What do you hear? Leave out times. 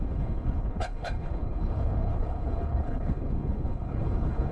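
Motorcycle riding through town traffic, its engine and wind noise running steadily.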